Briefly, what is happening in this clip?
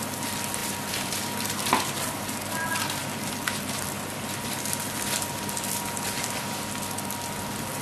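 Chopped onion, garlic, bay leaves and curry powder frying in ghee in a metal frying pan, with a steady sizzle.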